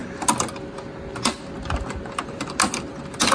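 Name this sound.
wrench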